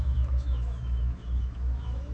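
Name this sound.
birds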